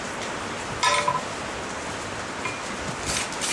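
Hand hammer striking a red-hot steel flat bar on an anvil, with ringing blows at the start and again about a second in. Near the end a wire brush is scrubbed across the hot bar in several quick strokes to clear off forge scale.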